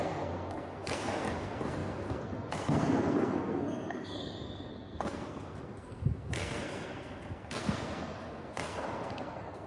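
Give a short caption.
Badminton rackets striking a shuttlecock in a rally.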